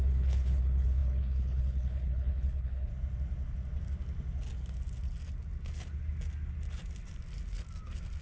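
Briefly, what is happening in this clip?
Plastic wrap and a plastic bag crinkling as food is handled.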